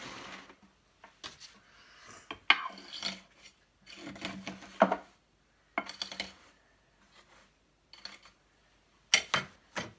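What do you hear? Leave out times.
Hands working carded wool on a Louet electric drum carder: irregular scraping and rasping as the fibre is pulled off the needle-covered drums, with sharp clicks and knocks against the machine and short quiet gaps between.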